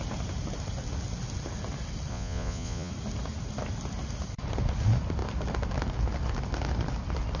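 Spirit burner flame in a folding metal pot stove: a steady hiss with light crackles and ticks. The texture changes abruptly a bit past halfway.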